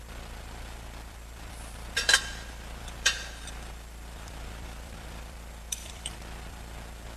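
Sharp metallic clinks of a brass censer's lid and chains as it is handled for incensing: a close pair about two seconds in, another a second later, and two fainter ones about six seconds in. A steady low hum runs underneath.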